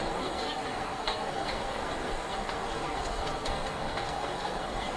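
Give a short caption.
R32 subway train running along the track, heard from inside the front car: a steady rumble with a held mid-pitched tone and irregular clicks of the wheels over the rails.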